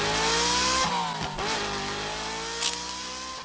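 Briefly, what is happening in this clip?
Engine accelerating through the gears.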